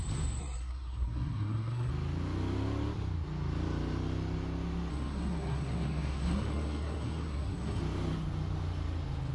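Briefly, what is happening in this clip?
Ducati Monster's V-twin engine under way, pulling up in revs and dropping back again and again as the rider accelerates and shifts through the gears, with wind noise on the microphone.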